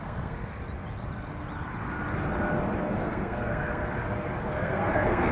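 Embraer E190 airliner's twin turbofan engines on final approach, a rumble with a faint steady whine that grows louder as the jet comes closer.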